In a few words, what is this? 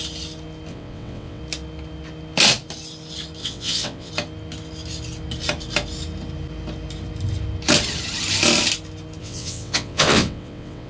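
cordless drill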